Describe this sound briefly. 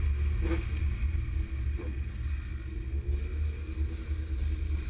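A group of motorcycles riding together, engines running and revving, heard from a moving bike, with a heavy low rumble of wind on the microphone.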